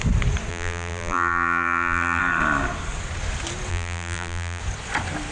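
Carabao (water buffalo) giving one moo about a second and a half long, starting about a second in and dropping in pitch as it ends.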